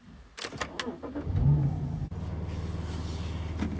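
Car engine starting about one and a half seconds in after a couple of clicks, briefly revving as it catches, then settling into a steady idle.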